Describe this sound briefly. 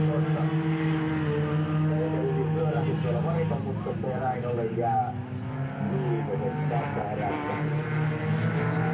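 Several folkrace cars racing on a wet tarmac track, their engines revving hard at different pitches that rise and fall as they accelerate, lift and shift gear, with tyres squealing and skidding through the bends.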